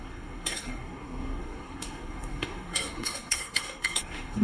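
Metal cutlery clinking and scraping in a ceramic bowl, a run of quick clicks about three seconds in. Near the end a brief vocal sound, the loudest moment.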